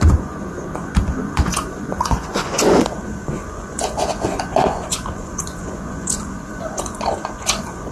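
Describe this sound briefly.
A person chewing inari sushi (rice in fried tofu pouches) close to the microphone. The sound is faint, irregular wet mouth smacks and small clicks.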